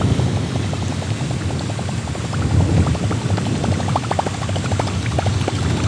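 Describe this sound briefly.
Small wind-driven waves lapping against a plastic kayak hull, with a steady bubbling gurgle made of many small irregular plinks.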